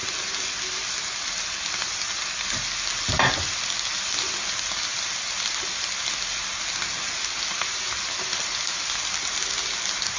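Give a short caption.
Egg and rice noodles frying in a nonstick pan with a light, steady sizzle.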